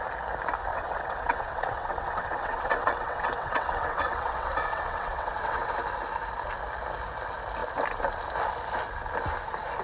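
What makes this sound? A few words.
frying food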